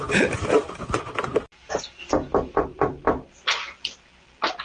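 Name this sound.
door knocking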